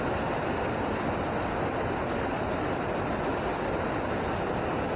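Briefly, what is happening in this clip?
Steady rush of river water pouring over a spillway, an even noise with no breaks.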